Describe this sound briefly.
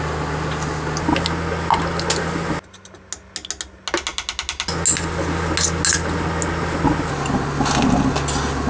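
Ingredients being measured into a clay pot of broth: a plastic measuring spoon clinking and tapping, and cooking sake and mirin poured from a bottle and dripping into the pot.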